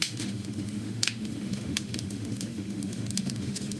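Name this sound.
crackling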